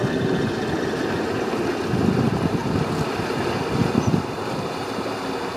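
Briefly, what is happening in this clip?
Safari vehicle engines idling steadily.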